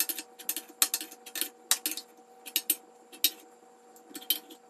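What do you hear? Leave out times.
Adjustable wrench clinking against the nut and threaded steel lift pin as the nut is tightened: a long run of light metal clicks and taps, over a steady faint hum.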